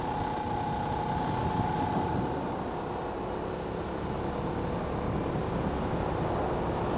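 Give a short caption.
Racing go-kart's small single-cylinder engine running at speed, heard from the driver's seat, its pitch drifting up and down through the corners over constant rushing wind noise.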